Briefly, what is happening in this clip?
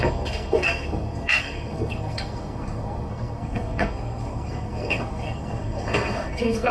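A metal spoon clinking against the inside of an aluminium pressure cooker as boiled potatoes are lifted out: about nine separate sharp clinks.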